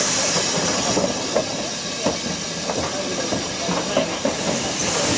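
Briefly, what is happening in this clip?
Robert Stephenson & Hawthorns 0-6-0 saddle tank steam locomotive drawing a carriage slowly past, steam hissing from its open cylinder drain cocks. The carriage's wheels clank and knock irregularly over the rail joints as it rolls by.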